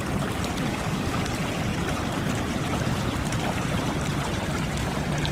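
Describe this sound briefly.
A small creek flowing: a faint, steady rush of water.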